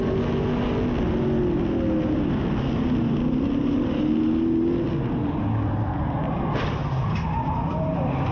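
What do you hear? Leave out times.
Pure stock V8 dirt-track race car engine heard on board, running at steady high revs.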